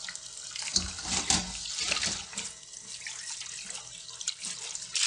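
Water splashing into a stainless steel kitchen sink as pineapple peels are rinsed in a metal mesh strainer, with water poured over them from a small metal bowl. There is a steady wash of water with several short, louder splashes.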